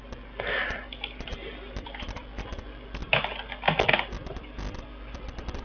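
Computer keyboard keys being typed in short, irregular runs of clicks, with two brief louder noises, one about a second in and one around three to four seconds in.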